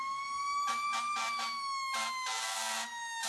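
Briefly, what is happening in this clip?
Fire truck responding with its siren wailing.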